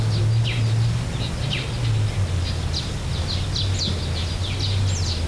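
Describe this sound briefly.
Many small birds chirping and calling in short, quick notes, faint against the outdoor background.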